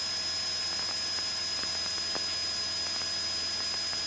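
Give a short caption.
Steady drone of a single-engine light aircraft's piston engine and propeller in cruise, heard through the cockpit intercom, with thin steady high-pitched whines over it and a few faint clicks.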